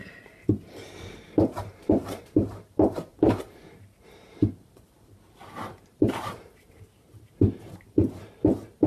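Hands pressing and patting a glued paper sheet down onto a cutting mat: about a dozen short, soft thumps at irregular intervals, with a light paper rustle near the start.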